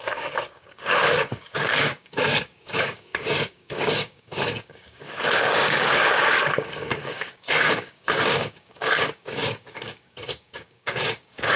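Wooden spoon scraping and stirring chocolate-coated Chex cereal around a large plastic mixing bowl, in a run of irregular strokes about one or two a second, with one longer scrape around the middle.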